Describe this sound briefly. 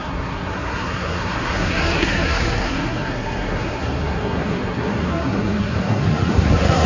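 Road traffic going by, one vehicle after another, each passing swelling and fading over a steady low engine rumble.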